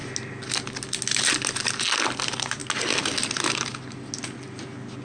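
Foil wrapper of a trading-card pack crinkling in a run of short rustles as it is handled and opened by hand, for about three seconds, then falling quiet.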